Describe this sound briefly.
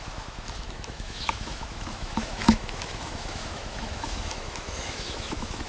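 Baby stroller being pushed over a rough, overgrown dirt path: a steady low rumble from the wheels with irregular knocks and rattles as it jolts over the ground.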